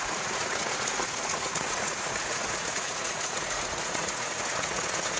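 Steady rain falling on shallow floodwater, an even hiss.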